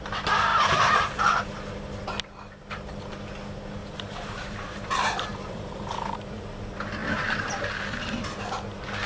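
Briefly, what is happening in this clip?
Plastic toy trucks pushed by hand across a tiled floor, their wheels and bodies rattling and scraping in several separate bursts, over a steady low hum.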